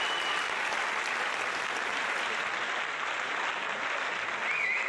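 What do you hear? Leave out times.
Audience applauding steadily.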